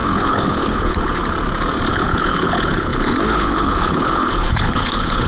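KTM 300 XC-W two-stroke dirt bike engine running at low speed, its pitch rising and falling with the throttle, with sharp knocks from the bike over rough ground and the loudest knock near the end.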